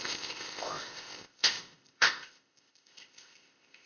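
Plastic wrapping crinkling. Then two sharp, loud cracks about half a second apart as walnut shells are cracked open, followed by faint small clicks of shell pieces being picked apart.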